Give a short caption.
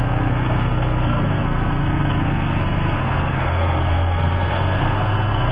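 Truck engine driving a front-mounted rotary snow blower, running steadily with its pitch stepping up and down several times as the blower works into a snow bank.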